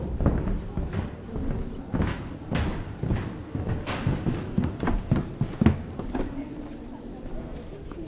Soundscapes > Indoors
The sound of steps on the stairs. Voices in the background. Sound recorded while visiting Biennale Exhibition in Venice in 2025 Audio Recorder: Zoom H1essential